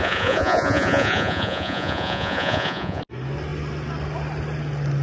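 Voices over a noisy bustle. After a sudden break about three seconds in, a steady low engine hum, as of a motor vehicle running.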